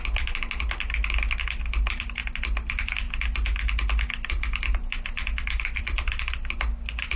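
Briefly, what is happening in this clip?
Vega custom mechanical keyboard with a POM plate, stock Laguna Blues switches, lubed TX AP stabilizers, full foam mods and JTK Night Sakura keycaps, typed on fast and continuously in a sound test.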